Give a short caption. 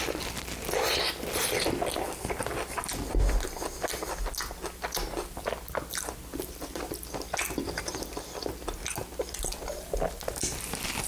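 Eating a piece of KFC fried chicken thigh drizzled with BBQ sauce: crunching bites into the battered crust and chewing, with many small crackles.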